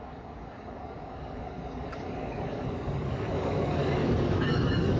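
NJ Transit Multilevel commuter train pulling into the station, its rumble and wheel noise growing steadily louder as it comes alongside the platform, with a faint high squeal at the loudest point.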